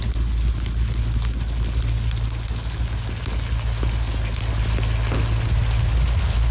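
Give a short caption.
Scattered sharp crackles and pops.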